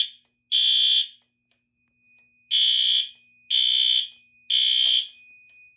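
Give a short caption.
System Sensor P2RL horn strobe, set on low volume, sounding the temporal-three evacuation pattern.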